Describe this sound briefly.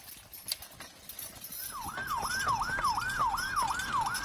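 Emergency vehicle siren.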